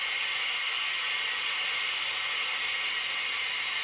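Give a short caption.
Hose-fed Goss gas torch burning with a steady, unbroken hiss, mostly high-pitched. Its flame is held on a rusted, seized pulley nut to heat it loose.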